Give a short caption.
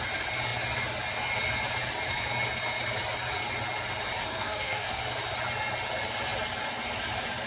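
Electric return winch of a backyard zipline, driven by a Craftsman power tool, running steadily with a constant low hum as it hauls the trolley back along the cable.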